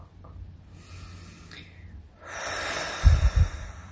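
A person blowing a long, forceful breath out through pursed lips, with a few low thumps in the middle of it. Before the blow, in the first half second, a run of soft clicks at about four a second comes to an end.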